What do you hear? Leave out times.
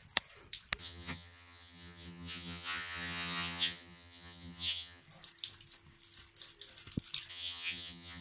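Thin stream of water from a bathtub tap splashing faintly into the tub, with a cat lapping at the stream and small irregular drips and clicks.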